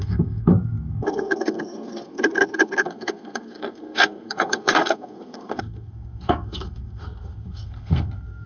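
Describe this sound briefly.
Metal parts being handled: scattered clinks, knocks and scrapes.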